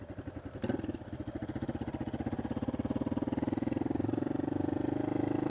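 Motorcycle engine running at low road speed, its evenly pulsing note holding a steady pitch and growing louder over a couple of seconds as throttle is held on.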